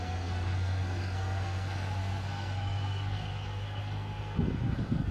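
A vehicle running with a steady low hum. Near the end, about a second of louder, rough low rumbling.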